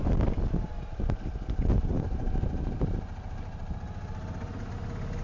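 Engine of a Tracker OX400 side-by-side running, loud and rough with a few knocks for about the first three seconds, then dropping to a quieter, steady run.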